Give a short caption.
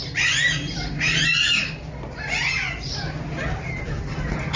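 A flock of Alexandrine parakeets squawking.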